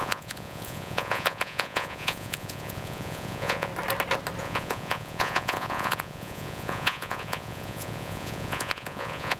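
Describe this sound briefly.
Masking tape pulled off the roll and torn in short rasps, with light clinks, as the engine is masked off for paint, over a steady low hum.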